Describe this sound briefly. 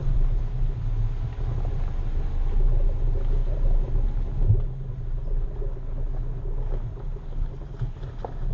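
Off-road vehicle driving slowly on a dirt-and-gravel trail, heard from a camera mounted outside by the tyre: steady engine drone with mud tyres crunching and knocking over stones.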